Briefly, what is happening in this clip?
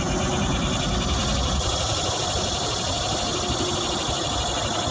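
Insects trilling, a fast, even pulsing that carries on steadily.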